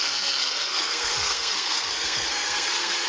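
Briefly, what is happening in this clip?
Electric angle grinder with a wire cup brush running at a steady speed, brushing a brake caliper bracket smooth.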